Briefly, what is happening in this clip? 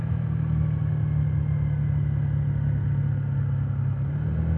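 Honda Today 50cc scooter's four-stroke single-cylinder engine running under way, heard from inside the under-seat storage compartment.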